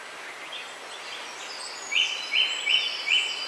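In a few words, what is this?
birds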